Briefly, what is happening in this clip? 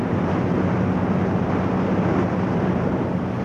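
Motor lifeboat running at speed through rough sea: a steady engine drone under rushing water and spray, with wind buffeting the microphone.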